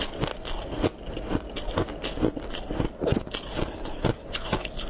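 Biting and chewing a lump of soft freezer frost: packed ice crystals crunching in irregular sharp crunches, several a second.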